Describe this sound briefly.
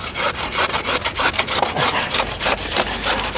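Hand saw cutting through a tree trunk in fast, even back-and-forth strokes, the teeth rasping on the wood.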